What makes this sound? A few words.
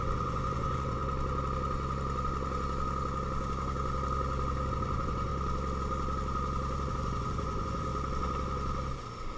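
boat engine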